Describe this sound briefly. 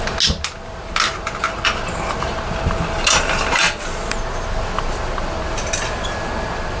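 About a dozen sharp metal clinks and knocks as the sheet-metal body of a 1950s Vulcan Safety Chef camp stove is set over its lit burner and a metal pot is placed on top, over a faint steady background.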